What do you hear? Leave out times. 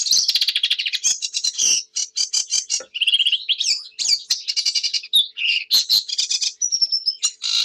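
Sedge warbler singing: a long, fast, nearly unbroken stream of varied chattering, trilled and whistled notes.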